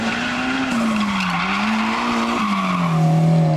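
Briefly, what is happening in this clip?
A competition car driven hard around a tight cone course.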